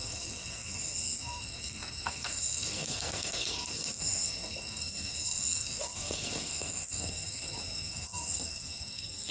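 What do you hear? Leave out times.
Night insects calling.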